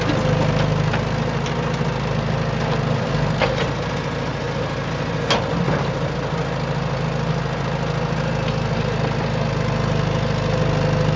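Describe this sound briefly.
A battery-powered toy remote-control excavator's small motors and gears run with a steady hum.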